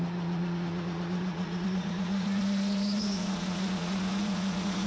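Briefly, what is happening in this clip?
Turbocharged diesel pro stock pulling tractor at full throttle on a pull.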